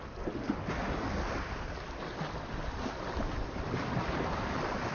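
Sea waves washing and splashing over shoreline boulders, with wind buffeting the microphone.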